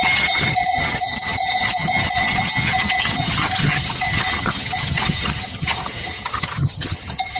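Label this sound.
livestock bell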